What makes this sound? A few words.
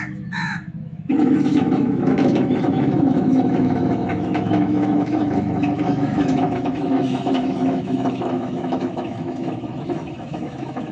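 ambience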